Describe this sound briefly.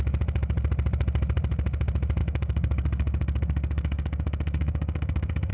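Motorcycle engine running steadily under way on a gravel road, heard from a camera mounted on the bike.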